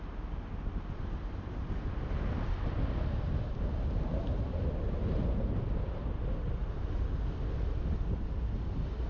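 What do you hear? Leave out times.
Wind rumbling on the microphone of a moving car, over the steady tyre and road noise of the car driving along.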